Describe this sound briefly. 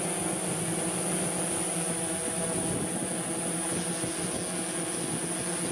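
DJI S1000 octocopter's eight motors and propellers running in flight.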